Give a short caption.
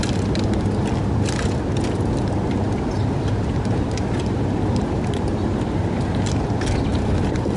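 House sparrows feeding at a hanging seed feeder: many short, sharp clicks of pecking scattered through.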